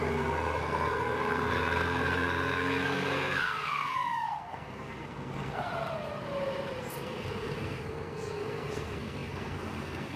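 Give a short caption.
Mercedes-Benz 1721 bus's turbodiesel engine pulling under load, its modified turbo giving a whistling howl that rises as the engine revs and falls away in long glides when the driver lets off, several times over. Heard from inside the bus's cab.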